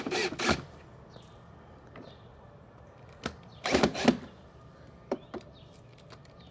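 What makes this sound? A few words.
cordless drill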